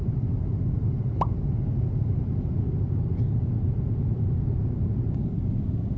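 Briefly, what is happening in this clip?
Steady airliner cabin noise in flight: the low, even rumble of jet engines and airflow.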